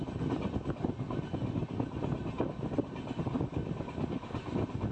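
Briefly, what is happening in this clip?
Passenger train coach running at speed, heard from its open doorway: a steady rumble of wheels on rails with rapid clickety-clack from the wheels over the rail joints.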